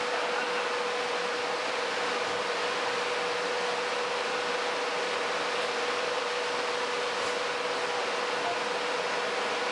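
Steady, even rushing of a large air blower with a constant hum. No rise or fall in pitch.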